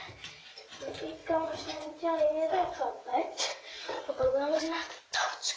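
A child's voice talking.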